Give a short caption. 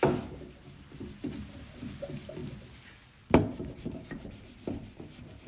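Hand ink roller worked over a glass inking slab: a low rubbing and rolling sound broken by sharp knocks of tools against the glass, five spaced out.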